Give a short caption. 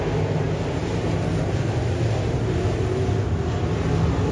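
Crate late model race cars' 604 crate V8 engines running hard on a dirt track: a steady, dense drone that swells and eases a little as the cars go around.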